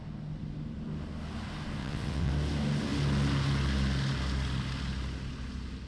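Boeing B-17 Flying Fortress's four Wright R-1820 Cyclone nine-cylinder radial engines at takeoff power as the bomber rolls past on its takeoff run. The sound grows louder to a peak about three seconds in, then fades as the engine note drops in pitch.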